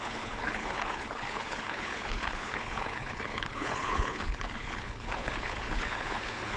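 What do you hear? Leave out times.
Mountain bike being ridden on a dirt and rock trail.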